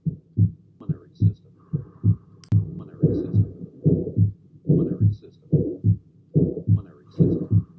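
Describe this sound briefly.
Heart sounds heard through a stethoscope.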